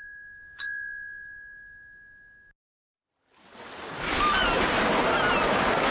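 A bright ding about half a second in, ringing out over a couple of seconds; after a short silence, ocean surf washes steadily from about three and a half seconds in, with short chirping bird calls over it.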